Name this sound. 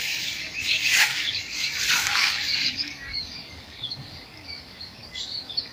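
birds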